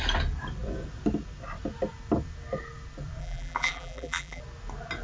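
Metal spoon scraping and tapping on a ceramic saucer and bowl as paste is scraped out: soft scattered clicks, with two sharper clinks about four seconds in.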